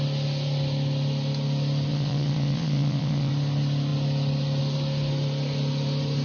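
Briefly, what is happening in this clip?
Mercury outboard motor running steadily at speed, a constant even hum, over the rush of water and wind as the boat cuts through the waves.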